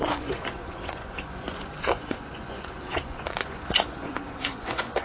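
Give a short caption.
A person chewing crunchy food close to a clip-on microphone: irregular crisp crunches and mouth clicks, sometimes several in quick succession.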